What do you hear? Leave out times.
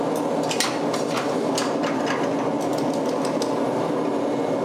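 Steady running of a flywheel-driven forging press in a metal shop.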